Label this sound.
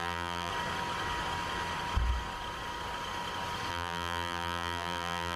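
idling vehicle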